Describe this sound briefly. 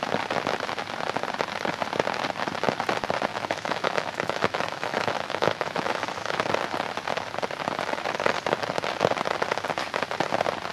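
Heavy rain falling steadily on a tarp shelter, a dense, even patter of drops.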